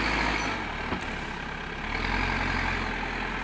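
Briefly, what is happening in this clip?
Terex TLB 740S backhoe loader's diesel engine working under load as the front loader bucket pushes and scoops soil.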